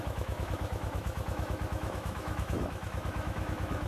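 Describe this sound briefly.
Công nông farm truck's single-cylinder diesel engine chugging steadily while hauling a load of sand: a loud, rapid, even run of firing pulses.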